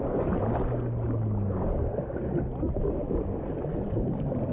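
Seawater sloshing and splashing against a jet ski's hull as a rider hauls themselves back aboard from the water, with a low wavering hum underneath.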